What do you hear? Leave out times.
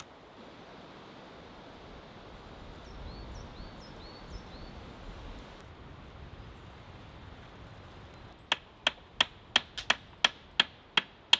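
Hatchet chopping into cedar on a log: about a dozen sharp, irregular chops, splitting bark and wood.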